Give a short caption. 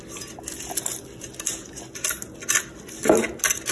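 Kitchen knife scraping and clicking over the scales and head of a whole yellowtail snapper in a plastic bin, a run of small scrapes and ticks.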